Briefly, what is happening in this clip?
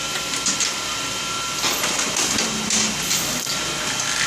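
Kyocera ECOSYS M6630cidn colour laser multifunction printer with its cover just closed after a toner bottle change.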